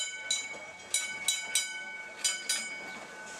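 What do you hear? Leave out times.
An electric trolley car running past over the rails.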